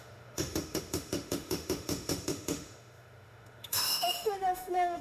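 A fork stirring penne in a metal pot, clinking rapidly against the pot's side, about eight clinks a second for a couple of seconds, starting about half a second in. Near the end, a woman hums briefly.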